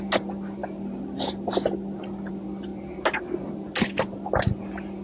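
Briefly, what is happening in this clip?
Brief scratchy rustles and clicks, about a dozen at irregular intervals, over a steady low hum inside a lift car: clothing and small movements rubbing close to a clip-on microphone.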